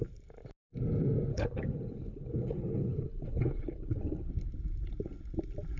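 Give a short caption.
Muffled underwater water noise recorded from inside a camera housing: a dull, low rush with scattered small clicks and knocks.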